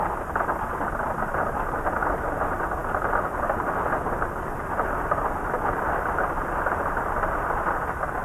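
Steady rain pattering: a dense, even hiss of drops that holds without let-up.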